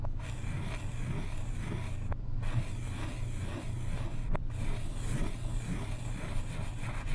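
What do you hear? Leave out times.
Chalk scribbling round and round on a blackboard, with the sound played in reverse: continuous scratchy rubbing strokes with a few short pauses.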